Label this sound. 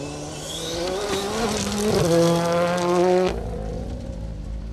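rally car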